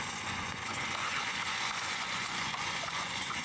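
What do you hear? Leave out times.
Bolognese sauce sizzling in a small metal camping pot over a gas camp stove, a steady hiss.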